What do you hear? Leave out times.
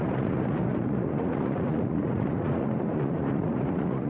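Strong wind blowing across the microphone, a loud, steady, unbroken noise, with large waves breaking on the beach mixed in underneath.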